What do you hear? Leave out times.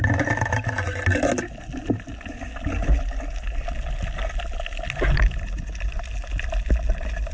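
Underwater sound heard through a camera's waterproof housing on a dive: a steady low rumble and water noise, with louder rushing bursts.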